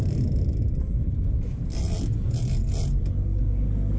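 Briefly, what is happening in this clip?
A boat's engine running steadily, heard as a low rumble under wind buffeting the microphone.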